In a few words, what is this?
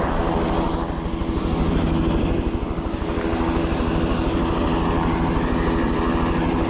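engine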